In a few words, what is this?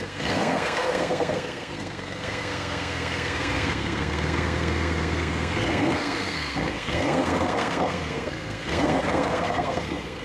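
car exhaust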